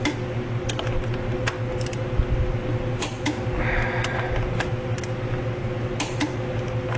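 A socket wrench being worked around the flywheel bolts: a string of irregular, sharp metallic clicks and clinks as the socket goes onto each bolt and the wrench is pulled, over a steady hum.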